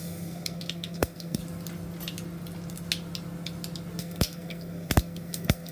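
Mustard seeds sizzling in hot coconut oil, then popping in irregular sharp cracks that come more often and louder toward the end: the seeds bursting as they fry, the tempering stage for a Kerala curry.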